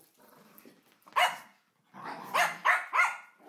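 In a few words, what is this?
dog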